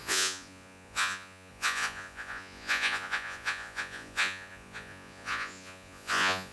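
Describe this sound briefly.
A sheet-metal hard-drive cage being unscrewed and handled: irregular metal clicks, clinks and rattles from the screwdriver, screws and steel bracket.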